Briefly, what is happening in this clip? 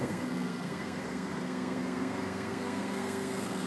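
A four-wheel-drive vehicle's engine running steadily as it drives.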